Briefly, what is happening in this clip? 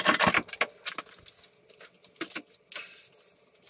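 Jackhammer breaking up a concrete floor slab.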